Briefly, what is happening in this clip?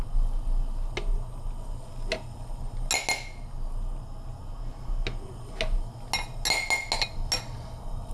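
Wire-mesh skimmer clinking against a ceramic bowl and a steel stockpot as foam is skimmed off boiling lamb. There are scattered ringing clinks.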